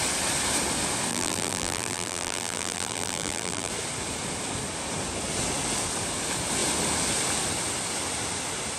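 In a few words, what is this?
ocean waves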